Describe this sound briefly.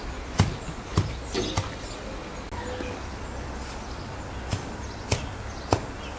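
Chopping with a blade against a cutting board.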